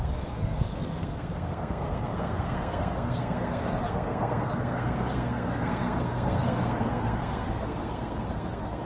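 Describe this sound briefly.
Birds chirping in rapid high series over a steady low city hum.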